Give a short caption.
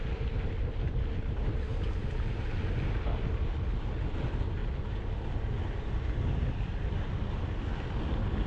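Wind rushing over the microphone of a bike-mounted camera, with mountain bike tyres rolling on a dirt road. The noise runs steadily.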